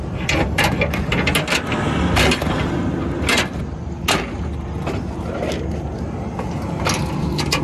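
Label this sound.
truck grille latch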